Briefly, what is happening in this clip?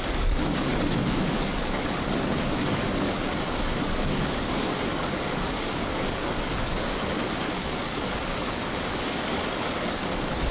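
Steady rain with rumbles of thunder.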